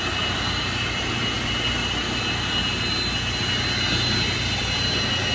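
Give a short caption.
Automatic car wash running, heard from inside the car's cabin: a steady roar with a thin, high whine held over it.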